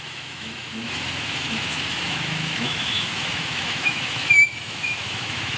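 Steady rain hiss over street traffic, with motorcycle and scooter engines running through water on a flooded road. A short high-pitched squeal or beep about four and a half seconds in is the loudest sound.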